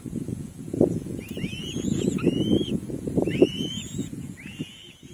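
Kites at the nest: short, high whistled calls that arch up and drop, repeated about once a second, over a steady low rustling and crackling of twigs and feathers in the nest.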